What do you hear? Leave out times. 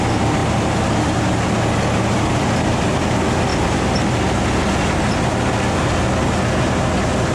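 Swaraj 855 tractor's three-cylinder diesel engine running steadily under load, driving a KSA straw reaper that picks up dry stubble, chops it into straw chaff and blows it up its chute. A loud, even machine drone with a steady low hum.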